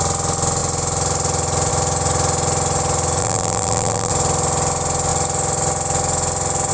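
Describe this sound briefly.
The engine of a motorized outrigger boat (bangka) running steadily under way, an even drone at a constant pitch.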